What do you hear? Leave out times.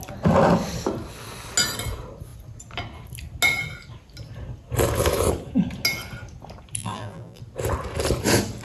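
Eating instant noodles in broth: a metal fork and spoon clink and scrape against a ceramic plate now and then, between slurping and chewing sounds.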